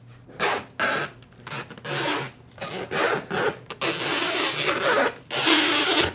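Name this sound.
packing tape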